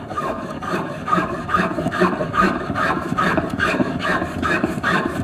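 A spokeshave set fine, taking fast repeated strokes along the edge of a wooden cutting board. Each stroke is a short scraping swish as a thin shaving curls off, at about two and a half strokes a second.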